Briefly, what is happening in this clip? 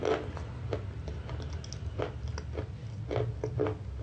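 Chewing and crunching a white slate pencil: crisp cracks come at irregular intervals.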